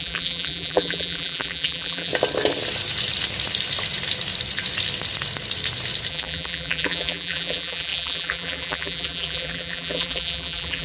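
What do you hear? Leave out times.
Tomato wedges, red chillies and shallots frying in hot oil in an aluminium wok.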